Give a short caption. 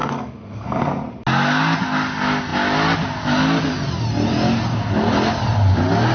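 Pickup truck doing a burnout: the engine revs up and down over and over while the tires squeal and skid on the pavement.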